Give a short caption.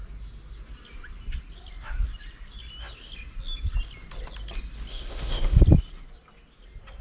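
Several small birds chirping and calling in short, scattered notes, with a few low rumbles and thumps.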